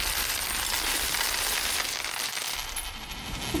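A huge heap of pennies poured onto a counter: a long, dense clatter of many coins spilling and settling, thinning out near the end.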